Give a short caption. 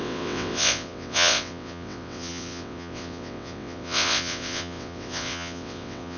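Scattered sharp clicks and clatter of small hard objects being handled, over a steady low hum.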